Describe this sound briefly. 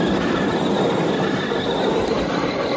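Electric RC monster trucks, a Traxxas Summit among them, driving hard on loose red dirt: motors whining and tyres scrabbling and spitting gravel.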